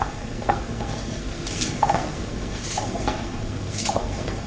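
Kitchen scissors snipping through pieces of bell pepper: several faint, sharp snips, roughly one a second.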